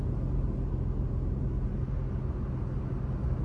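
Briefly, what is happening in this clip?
Alfa Romeo 75 V6 heard from inside the cabin while driving at a steady speed: a steady low engine drone mixed with road noise.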